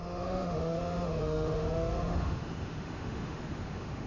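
Triumph Street Triple's three-cylinder engine accelerating, its note rising in pitch. About halfway through the engine note fades and wind rush on the helmet camera takes over.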